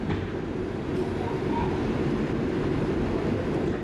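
R142 subway train running on open track, heard from inside the car: a steady low rumble of wheels on rail, with a single clack about a third of a second in.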